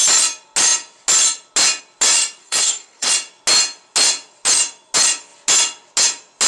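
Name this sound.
hammer on anvil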